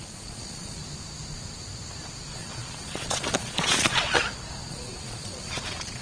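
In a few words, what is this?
footsteps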